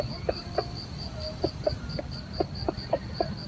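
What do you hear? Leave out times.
Red junglefowl (wild chicken) clucking steadily.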